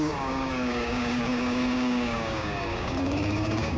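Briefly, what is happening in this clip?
KTM SX 250 two-stroke motocross engine heard close up from the bike itself, revving hard and dropping back over and over as the rider accelerates, shifts and rolls off around the track.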